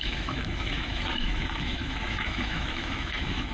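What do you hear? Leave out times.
Mountain bike tyres rolling over a gravel trail.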